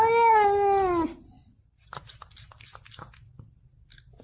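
A domestic cat gives one long, loud meow that rises at the start and falls away at the end, lasting about a second and a half. Faint scattered clicks and rustles follow.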